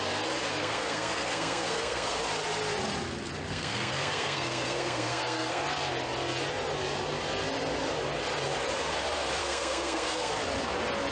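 Dirt super late model race cars' V8 engines running hard on time-trial laps. The engine note dips briefly about three seconds in, then comes back stronger.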